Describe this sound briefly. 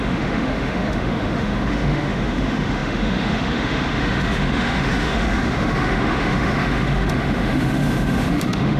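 Freight train passing: the steady rumble and rolling noise of CSX autorack cars moving along the track.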